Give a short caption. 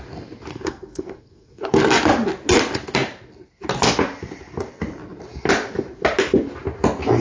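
Plastic capsule packaging of a Pikmi Pops Jelly Dreams toy being handled and opened by hand, with a run of clicks, taps and crackles of plastic and tape.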